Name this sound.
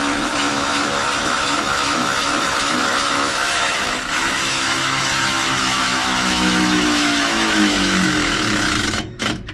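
power tool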